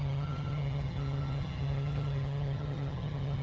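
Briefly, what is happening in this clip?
Kenworth tandem-axle diesel dump truck backing up.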